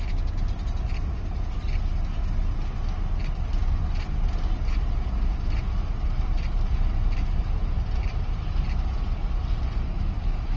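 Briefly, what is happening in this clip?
Wind buffeting the microphone: a steady, gusty low rumble with no clear engine tone.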